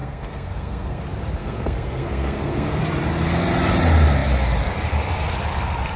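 A car driving past on the street, growing louder to a peak about three and a half seconds in and then fading away.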